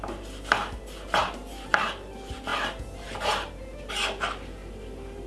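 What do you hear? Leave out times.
A kitchen knife chopping a tomato on a wooden cutting board.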